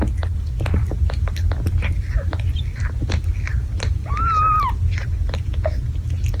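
Mother cat licking her newborn kitten clean, a run of small wet clicking mouth sounds. About four seconds in, the newborn kitten gives one short mew that rises and falls.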